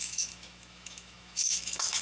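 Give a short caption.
Small metal parts and a screwdriver being handled and set down on a cutting mat: a string of light clicks, chinks and small clatters.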